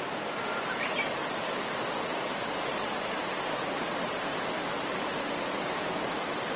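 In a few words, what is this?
river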